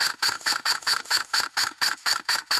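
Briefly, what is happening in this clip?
Airsoft M4 rifle firing on full auto.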